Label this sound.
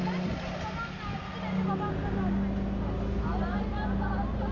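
garbage truck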